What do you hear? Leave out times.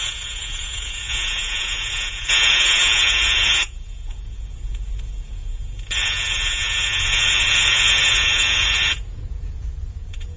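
Loud static hiss from a small loudspeaker driven by a Bluetooth audio module, cutting out and back in abruptly several times, with a short final burst.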